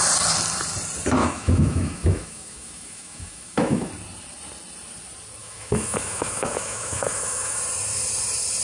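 Running water hissing steadily. It drops away about a second in and comes back suddenly about five and a half seconds in, with scattered knocks and clicks from handling.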